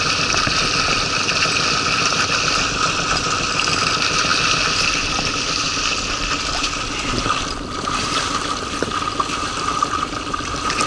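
Fast mountain-river current rushing and gurgling steadily, a constant noise of moving water.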